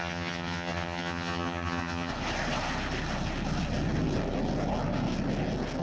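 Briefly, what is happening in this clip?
Fighter jet's engine noise as it takes off low along the runway and climbs away.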